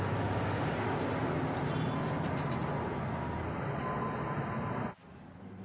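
Steady city street noise with traffic running. About four and a half seconds in it cuts off suddenly to the much quieter room tone of a restaurant interior.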